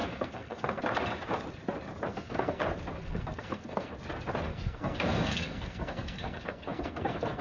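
Calves unloading from a stock trailer: hooves clattering and thumping on the trailer's wooden floor and rattling its metal gate, a rapid string of knocks and bangs.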